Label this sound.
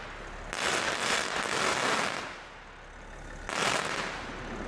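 firework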